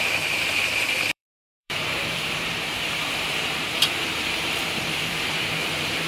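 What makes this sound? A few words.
frying oil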